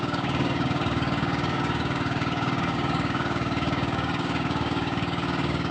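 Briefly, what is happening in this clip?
Small boat engine running steadily at a constant speed.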